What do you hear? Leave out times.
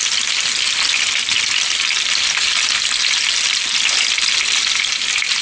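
Food frying in hot oil: burger patties sizzle softly in a stainless pan.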